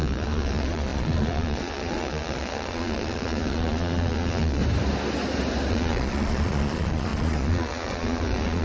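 Wind buffeting the microphone over the steady rush of a passenger ferry's churning wake, with a low rumble underneath.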